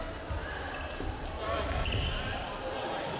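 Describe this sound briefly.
Echoing ambience of a busy gymnasium during badminton play: background chatter of players and spectators, with scattered sharp knocks and thuds from play.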